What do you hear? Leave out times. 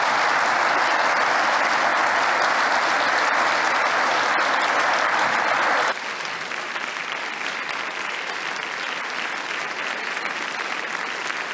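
A theatre audience applauding.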